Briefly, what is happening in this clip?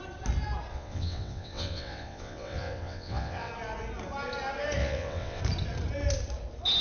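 A basketball dribbling on a hardwood gym floor amid sneaker footsteps and spectators' voices echoing in a gymnasium.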